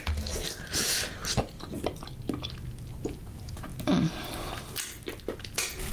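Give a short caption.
Close-miked eating: wet slurps, lip smacks and sucking of mussels in sauce, with many small clicks of spoons and shells against the dishes.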